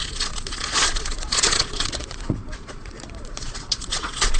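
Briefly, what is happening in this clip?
Shiny foil trading-card pack wrappers being torn open and crinkled by hand, in irregular bursts of crackly rustling.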